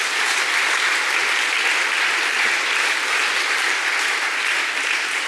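Audience applauding: dense, steady clapping from many hands that eases slightly near the end.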